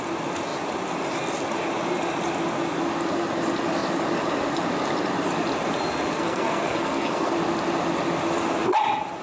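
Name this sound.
hum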